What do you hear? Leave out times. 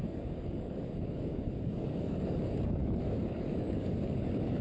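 Wind rushing over an action camera's microphone during a downhill ski run, mixed with the skis sliding over snow: a steady low rush that swells and eases a little with speed.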